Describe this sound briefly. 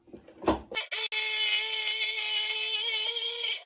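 Corded power tool working a plywood boat deck.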